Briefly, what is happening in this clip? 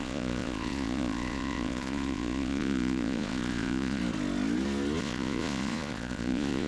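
Motorcycle engine running continuously, its revs rising and falling again and again, with rattling clatter over it.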